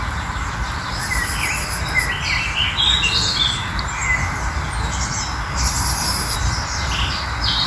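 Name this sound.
bird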